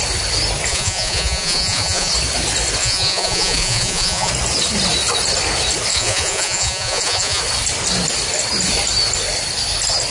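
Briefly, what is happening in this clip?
Outdoor riverside ambience.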